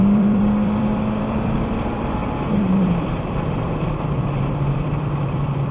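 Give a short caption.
A 2013 Ford Focus's 2-litre four-cylinder engine pulling through its automatic's gears.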